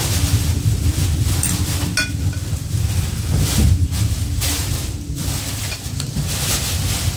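Spoons and forks clinking lightly against glass plates while people eat, the clearest clink ringing briefly about two seconds in, over a steady low hum.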